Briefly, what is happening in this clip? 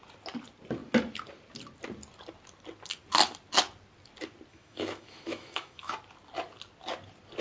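A person chewing and biting crunchy raw vegetable close to the microphone.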